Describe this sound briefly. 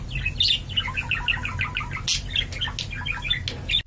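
Budgerigar warbling and chirping.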